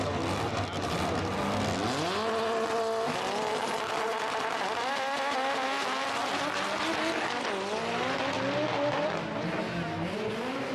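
Two drag-racing cars launching from the starting line and accelerating hard down the strip. The engine pitch climbs and steps down again and again as they shift through the gears.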